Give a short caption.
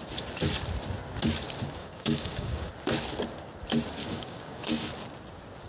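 A wooden branch being chopped through with a chopping tool.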